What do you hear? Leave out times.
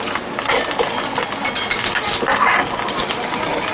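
Braising liquid sizzling and simmering around beef in a metal wok, with scattered sharp clinks of metal utensils against the wok.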